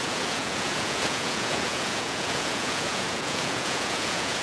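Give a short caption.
Steady, even hiss with nothing else in it but two brief clicks: the empty sound track of a silent film transfer.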